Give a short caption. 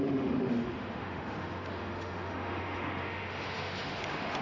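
A motor passing by.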